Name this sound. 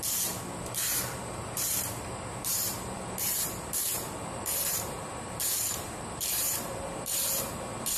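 ratchet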